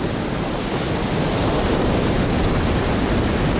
lagos, beach, atlantic ocean
the stormy waves of the atlantic ocean reach the stony beach, recorded in the early evening
soundmap international - social ambiences, topographic field recordings